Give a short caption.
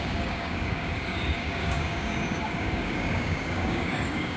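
Electric tram running on street tracks.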